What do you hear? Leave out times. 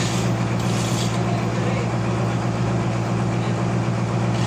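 Sawmill machinery running with a steady hum while no cutting is done.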